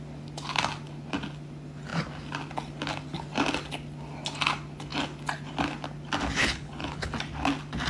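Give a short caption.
Close-up crunching and chewing of crisp pieces of ice dusted with matcha powder.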